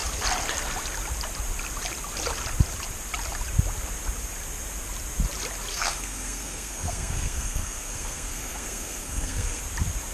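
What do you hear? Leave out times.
Kayak being paddled on calm river water: the paddle blades dip and splash at uneven intervals, over a low rumble.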